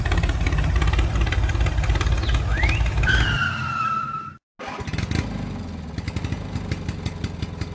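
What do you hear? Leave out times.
Tractor engine running in several stretches that cut off abruptly and restart. Each stretch ends with a short falling whistle-like tone. One stretch has a rapid ticking rhythm.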